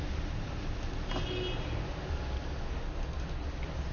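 Steady low background rumble, with one brief higher-pitched sound a little over a second in.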